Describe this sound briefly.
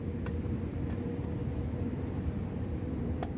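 Steady low rumble of motor traffic and vehicle engines.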